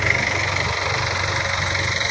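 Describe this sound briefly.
Rice combine harvester running steadily, a constant engine hum with a broad machine noise over it.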